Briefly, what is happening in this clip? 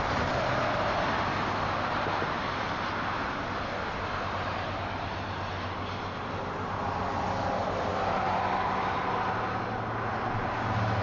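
Steady rumble of engines.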